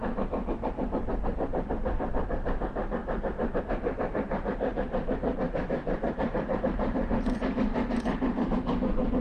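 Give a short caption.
DR Class 99.23–24 2-10-2T narrow-gauge steam tank locomotive working up a grade with a train, its exhaust beats coming in a rapid, even rhythm and growing steadily louder as it approaches.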